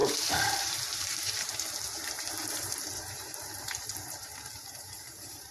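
Beaten egg and milk poured from a bowl into a hot frying pan of sautéed vegetables, the liquid splashing in and sizzling; the sizzle fades steadily over the next few seconds.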